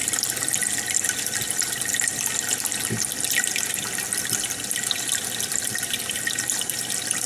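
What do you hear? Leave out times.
Aquarium water bubbling and trickling steadily from an air stone's stream of bubbles, with many tiny pops.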